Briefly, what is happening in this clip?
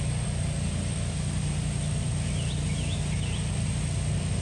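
A steady low rumble throughout.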